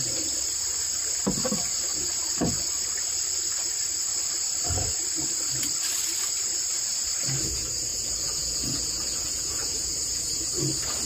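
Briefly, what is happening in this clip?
Steady, high-pitched insect chorus with a constant shrill tone.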